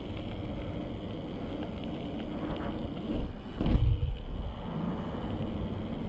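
BMX tyres rolling on asphalt and concrete, with wind noise on the action-camera microphone. About four seconds in there is a brief, loud low thump.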